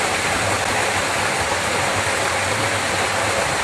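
Small jungle stream running over rocks: a steady, even rush of water.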